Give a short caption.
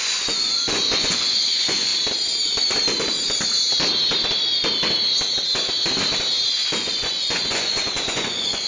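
Fireworks and firecrackers going off close by: dense, rapid crackling and popping throughout.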